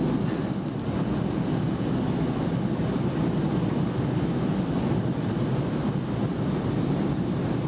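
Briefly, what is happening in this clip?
Steady cabin roar of an Airbus A300B4-600 in flight, engine and airflow noise heard from a window seat over the wing.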